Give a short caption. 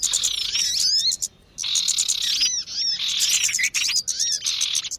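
Bird-lure recording for small wild birds: a loud, dense chorus of rapid high chirps and twitters from many small birds calling over one another, with a few brief gaps.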